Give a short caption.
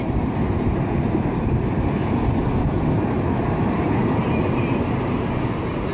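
Surf washing up a sandy beach, heard as a steady low rumble with wind buffeting the microphone.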